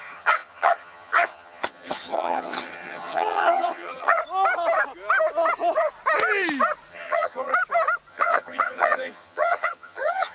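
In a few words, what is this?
dog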